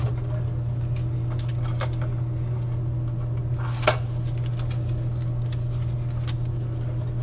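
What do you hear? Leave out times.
Plastic clicks and knocks of a vending machine bill acceptor's cash box being opened, emptied of bills and slid back into the machine.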